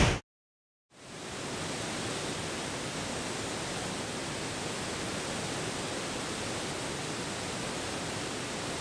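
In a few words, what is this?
waterfall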